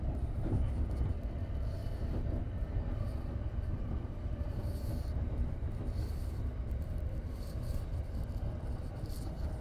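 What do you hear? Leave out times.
Electric commuter train running along the line, heard from inside the leading car.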